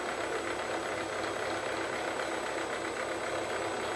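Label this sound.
milling machine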